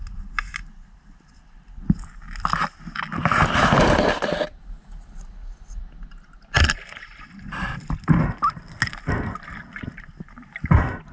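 Underwater movement noise as a diver pushes through reed stems: irregular knocks and scrapes against the camera housing and gear. There is a longer rushing noise about three and a half seconds in, a loud knock about six and a half seconds in and another near the end.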